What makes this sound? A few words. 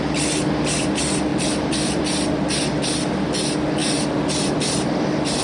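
spray can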